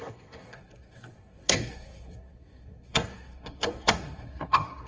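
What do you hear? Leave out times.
A series of sharp clicks and clunks from unplugging the two blade-motor wiring connectors on an EGO Z6 electric zero-turn mower and working its deck handle.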